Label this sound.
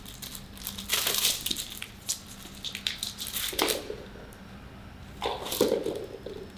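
plastic crinkling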